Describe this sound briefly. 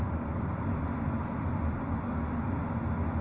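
Cabin noise inside a Boeing 737-800 in flight: the steady drone of its CFM56 turbofan engines and the airflow over the fuselage.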